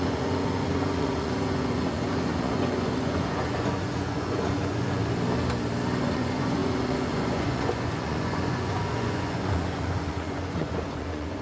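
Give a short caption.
A Kawasaki Mule Pro-FXT side-by-side on the move, heard from inside the cab. Its 812 cc three-cylinder engine and drivetrain make a steady drone over the rumble of the ride on a dirt trail.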